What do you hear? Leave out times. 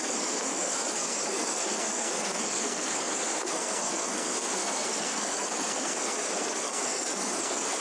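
Stream water rushing steadily over a shallow, stony bed, an even hiss with no change in level.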